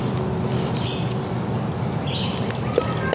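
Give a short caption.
Handling noise as a spinning reel is fitted into a notch in a cane pole.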